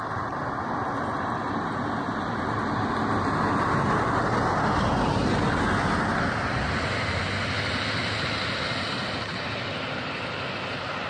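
A road vehicle passing by. Its noise swells to a peak about four and a half seconds in, drops in pitch as it goes past, then fades slowly away.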